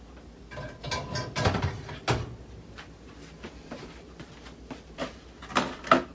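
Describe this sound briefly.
Kitchenware being handled: a frying pan and dishes knocked and set down on a glass induction cooktop and countertop, in scattered clunks and clatters.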